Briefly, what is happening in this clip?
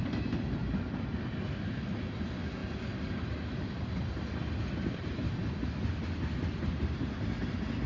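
Manifest freight train's cars rolling past.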